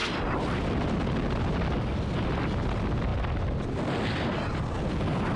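Wind rushing hard over the camera microphone during a skydiver's freefall: a dense, steady, deep rumble.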